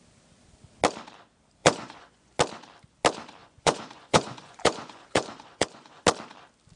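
Ten single shots from a 1911-style .22 LR semi-automatic pistol, the pace quickening from under a second apart to about two a second. Each sharp crack trails off in a short echo.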